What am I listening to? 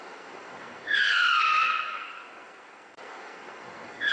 CAR BRAKING
Listen the car breaking